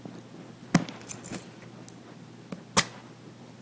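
Small metal keys clicking and scraping against a cardboard box as they pry at packing tape, with a few short scratches about a second in and one sharp click about three seconds in, the loudest sound.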